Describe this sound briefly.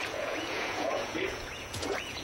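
Lionesses moving through shallow marsh water and wet grass, with a few brief splashes over a steady background hiss and scattered short animal calls.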